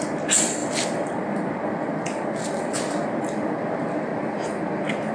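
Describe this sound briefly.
Cooked prawns being shelled by hand and eaten: short sharp crackles of shell cracking and peeling.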